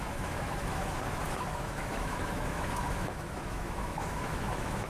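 Steady splashing and bubbling of water in a large aquarium, a rain-like patter with a few faint ticks.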